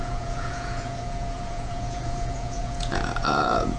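Steady low electrical or room hum with a thin constant tone. About three seconds in, the man makes a short, throaty vocal sound lasting under a second.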